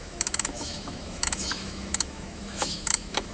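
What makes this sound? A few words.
hand tool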